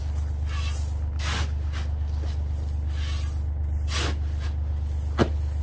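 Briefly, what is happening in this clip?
Shovel scooping gravel out of a bulk bag and tipping it onto the ground.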